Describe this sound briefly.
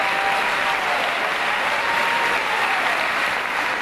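Audience applauding steadily through a stage dance number, a dense continuous clatter of many hands clapping.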